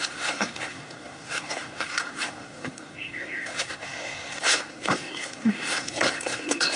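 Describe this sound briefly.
Hands kneading rice-flour dough in a steel plate: soft pressing and rubbing of the dough against the metal.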